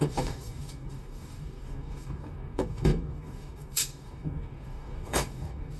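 Sealed cardboard trading-card hobby box being handled by gloved hands, with a few sharp knocks and taps as it is turned and set against the table. The loudest knocks come about three and four seconds in, with another near the end.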